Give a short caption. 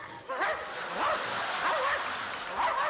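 A man yelping and whimpering in short pitched cries, imitating a dog, with a theatre audience's noise behind him.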